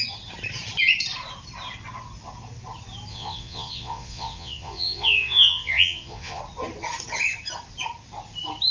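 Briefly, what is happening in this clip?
Caged male pied bushchat (decu) singing.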